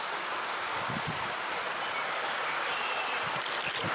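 Shallow creek water running over rocks: a steady rushing sound, with a brief rustle near the end.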